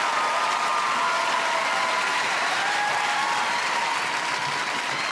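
Studio audience applauding and cheering: a steady wash of clapping that eases a little near the end.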